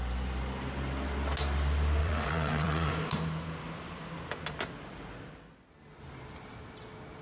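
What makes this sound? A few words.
electric drill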